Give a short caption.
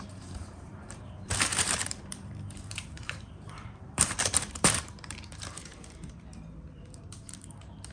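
Thin plastic bag crinkling and rustling as it is handled and filled with soft dough: a long stretch of rustling.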